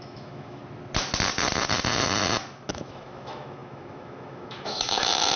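MIG welding arc crackling in two short tack welds, each about a second and a half long, one about a second in and the other near the end, fixing a steel brace to a grill top.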